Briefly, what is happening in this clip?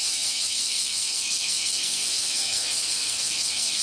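Loud chorus of cicadas: a dense, rapidly pulsing high buzz.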